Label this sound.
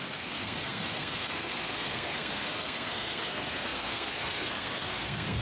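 rain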